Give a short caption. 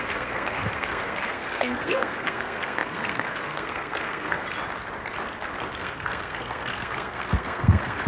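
Large audience applauding steadily, a standing ovation after a speech.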